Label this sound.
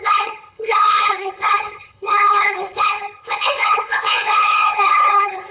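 child singing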